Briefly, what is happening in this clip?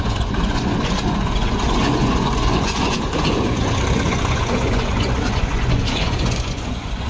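Diesel engines of a JCB 3DX backhoe loader and a Swaraj tractor running steadily while the loader works mud.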